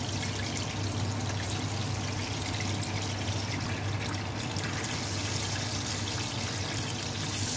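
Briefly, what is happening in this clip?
Chicken souvlaki skewers sizzling in hot oil in a grill pan, with fries frying in a pot alongside.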